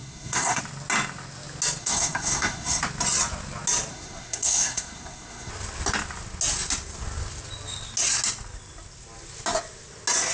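A metal spatula scraping and clinking against a steel kadai as noodles are stir-fried, in irregular strokes, with the food sizzling in the pan.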